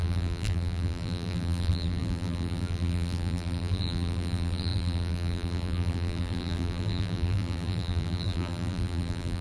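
Wind buffeting the microphone as a steady low rumble. Over it a small bird gives short high chirps, one or two a second through most of the stretch.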